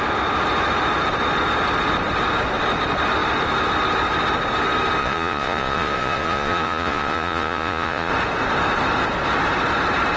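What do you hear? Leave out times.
Kolomna 5D49 V16 diesel engine of a Class 232 'Ludmilla' locomotive running loud at close range while its speed is raised towards maximum rpm.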